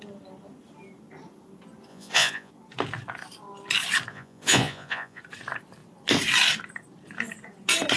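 Steel spoon clinking and scraping against a steel plate while tossing chopped vegetables and sprouts. After a quiet start, a run of sharp clinks and short scrapes comes about once a second, the loudest about six seconds in.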